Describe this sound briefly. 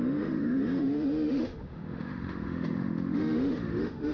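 Dirt bike engine revving up and falling back again and again as the throttle is worked over rough ground, with scattered knocks and rattles.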